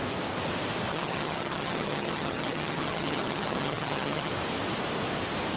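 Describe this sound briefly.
Whitewater rapids rushing over and around boulders: a steady, unbroken roar of white water.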